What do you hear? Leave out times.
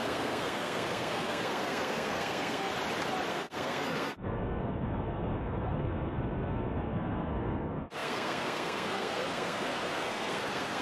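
Steady rush of river water tumbling over boulders in rapids and small cascades. Its tone changes abruptly several times, now fuller and deeper, now brighter.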